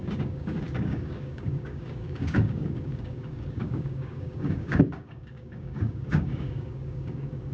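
Dull knocks and thumps as someone climbs onto a saddled mechanical horse ride and settles in the saddle: four louder knocks spread over several seconds, the loudest about halfway through, over a steady low mechanical hum.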